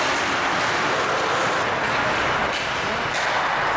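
Ice hockey rink din during play: a steady loud hiss of noise with a few sharp knocks, such as sticks or the puck hitting the boards.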